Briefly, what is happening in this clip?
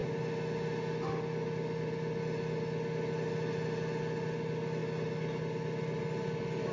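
A motor or engine running steadily, an unchanging drone with a constant hum.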